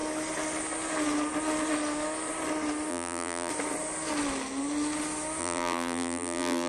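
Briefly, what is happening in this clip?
Electric string trimmer running at speed as its line cuts grass and weeds, the whine sagging briefly now and then under load.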